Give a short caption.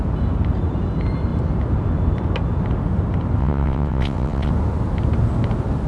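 Steady low rumble of city traffic, with a scattering of faint, light clicks.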